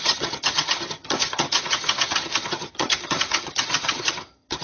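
Brother Charger 11 manual portable typewriter being typed on: a rapid clatter of keystrokes and type bars striking, with a few short breaks between words, stopping near the end. It has a tinny, very metallic sound.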